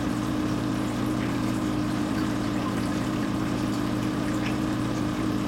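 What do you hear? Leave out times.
Aquarium air stone bubbling steadily, with faint scattered ticks of bursting bubbles, over a constant low hum from the tank's equipment.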